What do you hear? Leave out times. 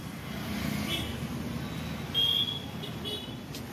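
Road traffic noise: a steady low rumble of passing vehicles, with a few short, faint high tones over it.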